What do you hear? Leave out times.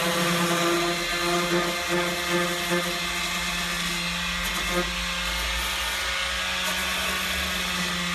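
Electric hand sander running steadily as it rough-sands the old finish off a wooden cabinet, a constant motor hum with a rasping scrub over the wood.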